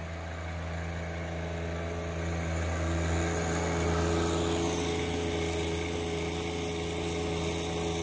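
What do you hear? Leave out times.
John Deere 1025R compact tractor's three-cylinder diesel engine running steadily under load while plowing snow.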